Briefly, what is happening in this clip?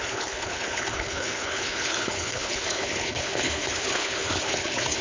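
Hot oil sizzling steadily around a sweet pastry deep-frying in a pan.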